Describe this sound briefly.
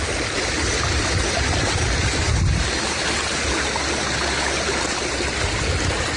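River water flowing in a steady rush.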